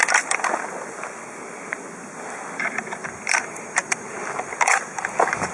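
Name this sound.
clicks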